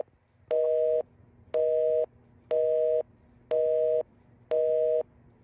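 Telephone busy signal: a steady two-tone beep, half a second on and half a second off, repeating once a second about six times.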